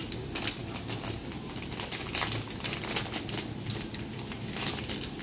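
Small clear plastic packet crinkling as it is handled, with the small plastic irrigation fittings inside it clicking against each other in many short, irregular ticks.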